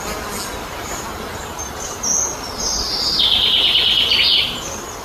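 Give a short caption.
Outdoor ambience with a bird calling.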